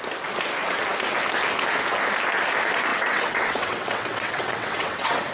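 Audience applauding: many hands clapping in a dense, steady patter that swells up quickly at the start.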